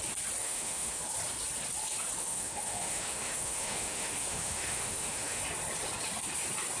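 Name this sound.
rain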